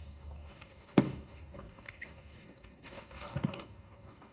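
A baby monkey gives a thin, high squeal for about half a second midway, falling slightly in pitch. Around it are handling noises: a sharp hissing burst at the very start, a knock about a second in, and a thump just after the squeal.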